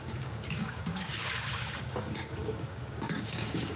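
Tap water running into a stainless-steel kitchen sink as a vegetable is rinsed under it, with a couple of sharp knocks about two and three seconds in.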